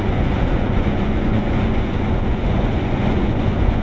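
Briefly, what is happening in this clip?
Heavy wind noise on the microphone over a motorcycle cruising steadily on a highway, its engine a steady hum underneath.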